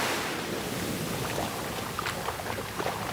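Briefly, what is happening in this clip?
Small waves washing up onto a sandy beach.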